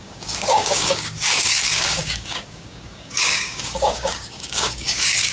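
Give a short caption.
A dog chewing and crunching on a lizard, in several bouts of crunches with short pauses between.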